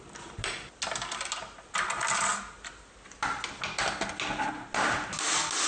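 3D-printed PLA gun parts and metal tubing being handled and fitted together: a string of irregular sharp clicks and knocks with some rubbing and scraping between them.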